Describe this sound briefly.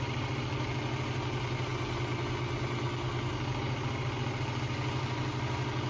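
Work Sharp Ken Onion Edition electric belt sharpener running steadily with a low hum, driving a leather stropping belt on its blade grinding attachment while a Damascus straight razor's edge is held against the belt.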